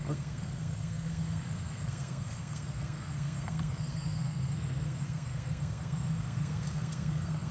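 A steady low mechanical hum, like a motor running, with a faint steady high tone and a few light clicks.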